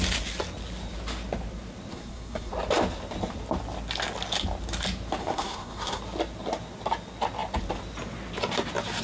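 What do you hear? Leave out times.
Plastic wrapping on Bowman Chrome HTA card packs crinkling and tearing as the packs are opened by hand, with scattered small clicks of cards being handled.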